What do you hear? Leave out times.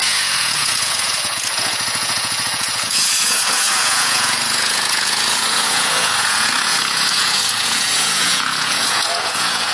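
Several enduro dirt bike engines running and revving.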